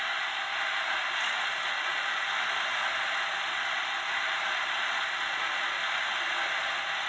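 Sound decoder of an Electrotren H0 model of a RENFE series 269 electric locomotive, standing still and playing a steady mechanical hiss through its small speaker.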